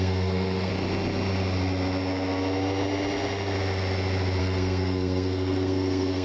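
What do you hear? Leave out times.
Festool random orbit sander with 180-grit paper running steadily on a hardwood block, a dust-extraction hose drawing air through the pad: a constant motor hum under a high, even whine.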